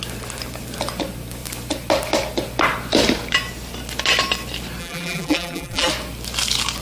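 Scattered light clicks and taps of eggs, dishes and utensils as whole eggs and yolks are added to an electric blender jar. The sharpest tap comes about five and a half seconds in.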